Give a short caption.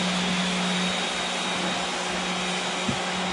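A motor-driven machine running steadily: a constant low hum under a wide, even hiss.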